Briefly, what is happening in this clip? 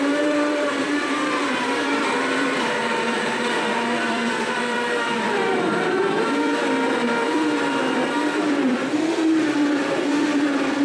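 Two high-powered blenders, a Blendtec Total Blender and a Vitamix 5200-type, running at once on a green smoothie with ice cubes, crazy loud.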